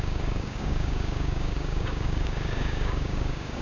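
Steady low rumble of an idling vehicle engine, heard from inside the cab.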